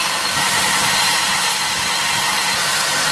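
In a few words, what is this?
sanding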